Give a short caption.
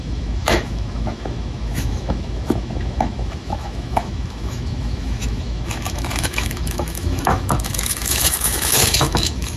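Hard plastic toy case being handled and opened.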